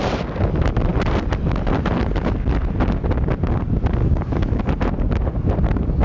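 Wind buffeting the microphone of a camera on a motorcycle riding at road speed: a steady low rumbling rush with rapid crackling gusts.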